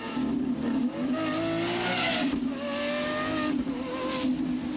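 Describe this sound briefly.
Lamborghini Aventador SVJ's V12 on a custom straight-piped exhaust, pulling hard under full throttle. Its pitch climbs and drops sharply at each of a few quick upshifts, with a crack from the exhaust at every shift. Heard from inside the cabin.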